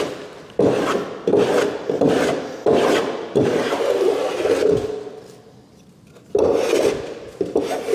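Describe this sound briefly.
Block plane shaving the edge of a wooden beam down to a cut line: a run of separate strokes, each starting sharply and trailing off, with a couple of short pauses between runs.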